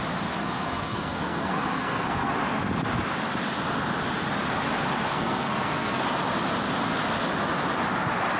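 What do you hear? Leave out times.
A steady roar of distant engine noise, swelling and fading several times.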